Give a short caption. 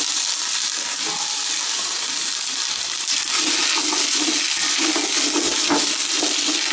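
Chopped onion, zucchini and bell peppers tipped in batches from a wooden cutting board into a pot of hot olive oil, sizzling as they land.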